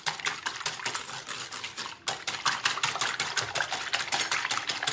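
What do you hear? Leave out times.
Wire whisk beating raw eggs in a glass bowl, the wires clicking rapidly against the glass.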